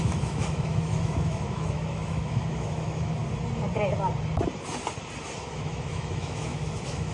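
Loose plastic sheeting rustling as it is pulled over a ceramic toilet, over a steady low hum, with one sharp knock about four and a half seconds in.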